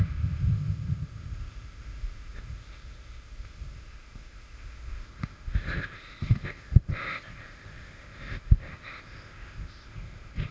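Wind buffeting a GoPro's microphone: a steady low rumble, with a couple of sharp knocks from the camera pole being handled.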